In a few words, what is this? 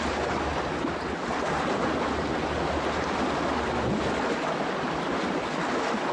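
river water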